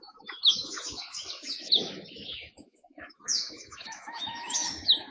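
Wild birds chirping and calling in short, sharp high sweeps, loudest four times. Underneath are soft knocks and rustles from birds moving about on the wooden feeder platform.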